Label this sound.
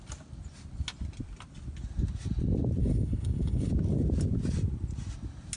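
rumble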